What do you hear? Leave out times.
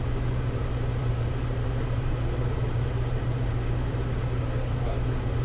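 Homemade ionizer box running: a steady low electrical hum with a faint hiss from its ionizer modules and small fan.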